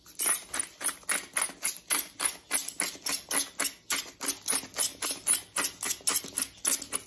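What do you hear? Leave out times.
Hand-held twist-top spice grinder being turned.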